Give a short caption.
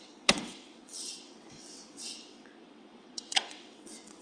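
Typing on a computer keyboard: a quick, irregular run of key clicks.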